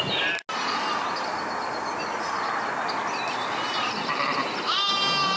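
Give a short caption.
Sheep and lambs bleating, many separate calls of different pitch scattered throughout, some with a quavering pitch.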